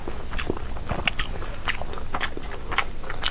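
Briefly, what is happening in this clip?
Close-miked chewing with many short, sharp, wet mouth clicks: a person eating rice and meat curry by hand.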